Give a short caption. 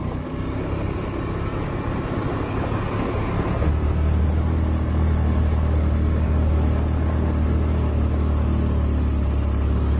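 Motorcycle engine running while riding, with road and wind noise.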